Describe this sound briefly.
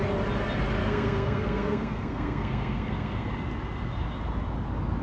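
Street traffic on the road beside the promenade: a steady wash of passing vehicles.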